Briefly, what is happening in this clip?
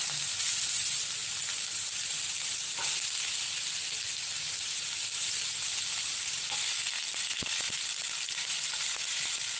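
Sliced onions sizzling in hot oil in a pan, a steady high hiss.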